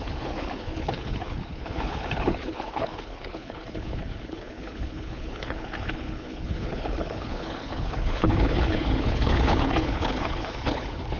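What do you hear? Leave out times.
Canyon Spectral AL 6.0 full-suspension mountain bike riding down a dusty, rocky singletrack: tyres crunching over loose gravel and stones, the bike knocking and rattling over bumps.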